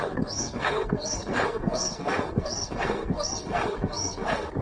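Foot pump squeaking and wheezing with each stroke as it inflates an air mattress, about three strokes every two seconds in a steady rhythm.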